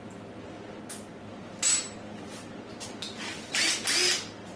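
Small handheld power tool with a wire brush fitted, run in three short blips of a fraction of a second each, one about two seconds in and two close together near the four-second mark, over a steady low hum.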